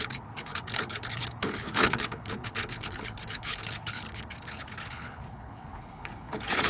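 Plastic spin-art tray clicking and rubbing as it is turned under a paint pour, a dense run of small clicks that thins out in the middle and picks up again near the end.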